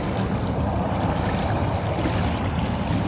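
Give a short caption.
Freight train of autorack cars rolling steadily past, a continuous rushing rumble of wheels on rail with a low steady hum from a diesel locomotive.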